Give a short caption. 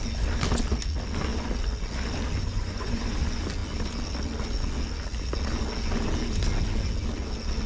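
Mountain bike ridden over damp singletrack with roots and rocks, with low wind and tyre rumble on the bike-mounted camera's microphone and many short rattles and knocks from the bike over the rough ground. A steady high buzz.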